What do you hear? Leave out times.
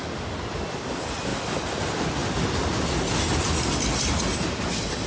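Freight train cars rolling past at close range.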